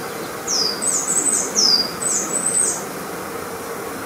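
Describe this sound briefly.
A small bird calling.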